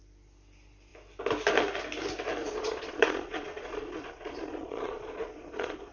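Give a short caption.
Small plastic ball rolling around the plastic track of a cat circuit toy after a kitten bats it.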